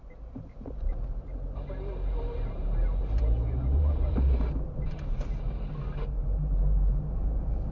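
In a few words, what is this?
turn signal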